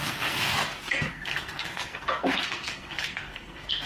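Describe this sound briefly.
Packaging rustling and small handling clicks as a pair of sunglasses is unwrapped, with a few short laughs.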